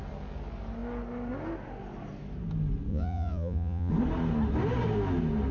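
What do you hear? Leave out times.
Race car's Lingenfelter Eliminator Spec R V8 revving up and down hard as the car is driven through an autocross cone course, pitch rising and dropping with each shift and corner.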